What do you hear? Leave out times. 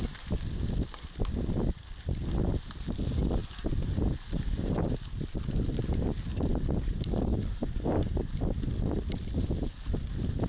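Mountain bike descending a bumpy dirt forest trail.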